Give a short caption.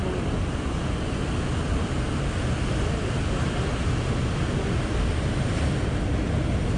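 Ocean surf breaking and washing among shoreline rocks, heard as a steady wash, with wind buffeting the camera's microphone as a low rumble.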